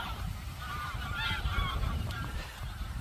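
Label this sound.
geese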